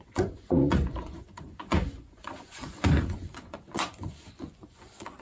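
Plastic front control panel of a washing machine being pushed and snapped into place: a string of sharp knocks and clicks about a second apart, the loudest about two and a half seconds in.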